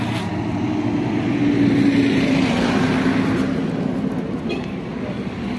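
Street traffic: a motor vehicle's engine hum swelling as it passes close, loudest about two seconds in, then fading. A couple of light clicks about four and a half seconds in.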